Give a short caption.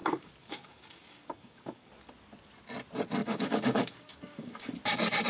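Wood being cut with a hand saw: first a long, fast, steady run of strokes.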